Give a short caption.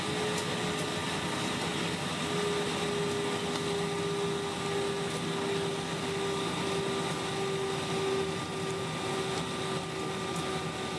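Steady cabin noise of an Airbus A320-232 taxiing, its IAE V2500 engines at idle: an even rush with a steady whine that sinks slightly in pitch.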